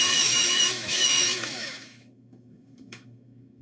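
A small USB electric pencil sharpener's motor whirring as it grinds a pencil, in two stretches with a short dip about a second in. The motor then winds down, its pitch falling, and stops about two seconds in.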